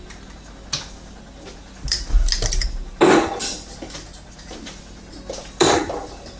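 Darts striking a dartboard: two sharp hits about two and a half seconds apart, with a few lighter clicks and taps just before the first.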